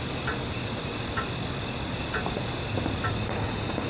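Crickets trilling: a steady, high, rapid pulsing, with a short lower chirp repeating about once a second and a few faint knocks about three and a half seconds in.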